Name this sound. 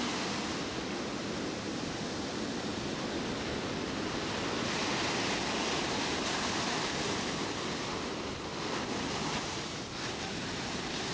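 ocean surf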